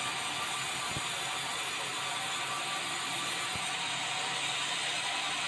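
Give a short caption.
Sawmill band saw running steadily and sawing red meranti timber being fed through it, with a couple of faint knocks of wood being handled.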